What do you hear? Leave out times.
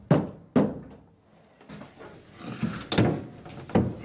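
Plastic tub surround wall panel being pushed and flexed into place by hand against the wall, giving a series of irregular knocks and thumps, several of them loud.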